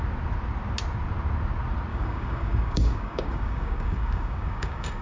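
Light clicks and knocks of tools and parts being handled on a workbench: one tick about a second in, a louder knock about three seconds in, and a few small clicks near the end, over a steady low background noise.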